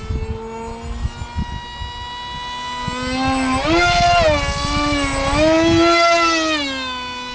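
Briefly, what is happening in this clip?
Small foam RC YF-23 model's electric motor and propeller whining in flight, the pitch sliding up and down with throttle and fly-bys.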